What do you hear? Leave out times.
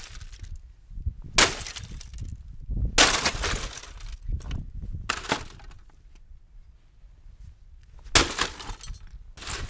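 An axe chopping into a plastic printer.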